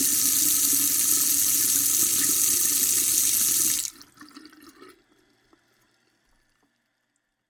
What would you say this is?
water bathroom sink faucet on off
bathroom, faucet, off, sink, water